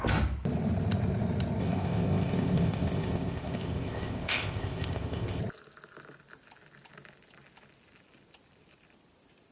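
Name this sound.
tableware handling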